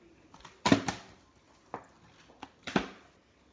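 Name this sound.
water bottle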